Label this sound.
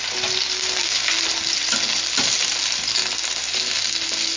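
sizzling food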